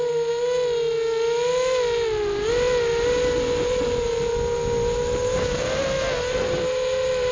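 Quadcopter's electric motors and propellers whining steadily, the pitch wavering as the throttle changes. Near the end the whine dips, recovers, then falls away sharply as the motors cut out: a radio failsafe, triggered by the GoPro's Wi-Fi live stream interfering with the control link.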